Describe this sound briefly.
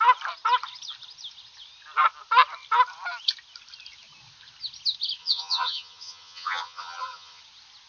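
Geese honking in repeated bouts.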